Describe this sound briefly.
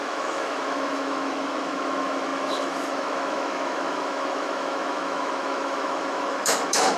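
Hammer driving the nails of a plastic electrical box into a wooden roof purlin.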